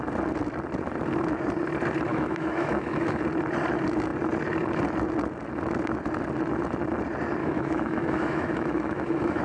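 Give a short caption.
Road bike riding in a group, heard through a camera mounted on its handlebar: a steady hum of tyre and road vibration with frequent clicks and rattles.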